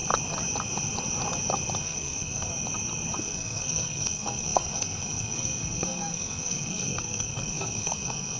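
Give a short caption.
Night insect chorus, a steady high-pitched trilling at two pitches, with irregular crunches and clicks from whitetail bucks eating feed from bowls near the microphone.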